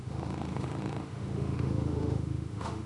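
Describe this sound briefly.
Kitten purring.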